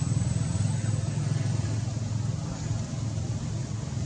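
Steady low rumble of a running engine, with a thin high whine that fades out about two seconds in.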